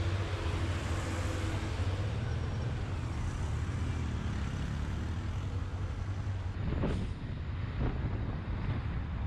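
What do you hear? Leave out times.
Honda XRV 750 Africa Twin's V-twin engine running steadily at low road speed, a continuous low drone, with road traffic from the trucks and cars alongside and wind on the microphone.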